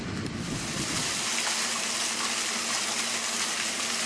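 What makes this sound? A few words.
running water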